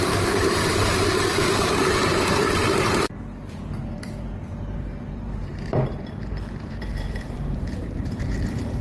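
Electric stand mixer running steadily, its flat beater working flour into dough in a steel bowl, then cutting off suddenly about a third of the way in. After that, chocolate chips are poured from a glass jar into a glass bowl, with one sharp glass clink about two-thirds of the way through.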